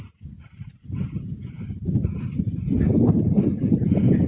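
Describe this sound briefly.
Wind buffeting the microphone.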